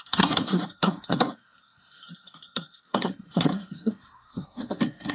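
A series of irregular knocks and clunks from handling a portable PA speaker's amplifier control panel and plastic cabinet, with a faint steady high whine underneath.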